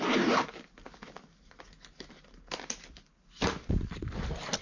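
Backpack zipper pulled once, briefly, just after the start, followed by small clicks and rustles of gear being handled. A sharp thump about three and a half seconds in, then more rustling.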